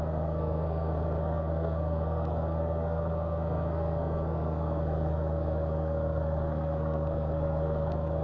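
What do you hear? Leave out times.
Touring motorcycle cruising at a steady speed: a constant engine drone under wind and road noise.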